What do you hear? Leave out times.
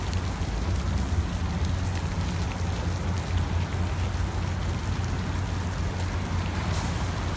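Water sprinkler spraying onto the ground, a steady rain-like hiss, over a steady low rumble.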